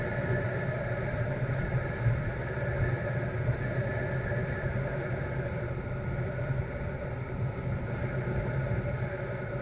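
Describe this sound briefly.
Motorcycle engine running steadily at cruising speed, with road and wind noise.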